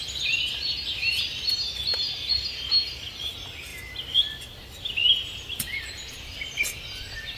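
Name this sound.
songbird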